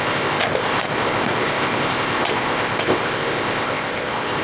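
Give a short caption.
Steady rushing outdoor background noise.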